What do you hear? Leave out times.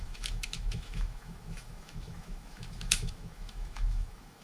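Small sharp clicks and ticks of a precision screwdriver and small screws being handled and driven into a Daiwa BG30 spinning reel's body.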